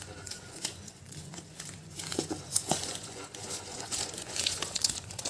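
Clear plastic wrapping crinkling and crackling in irregular bursts as hands handle wrapped items.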